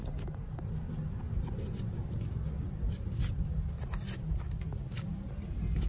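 Large kitchen knife scraping and cutting the papery skin off a red onion: irregular short, crisp scrapes and snicks, several a second, over a steady low rumble.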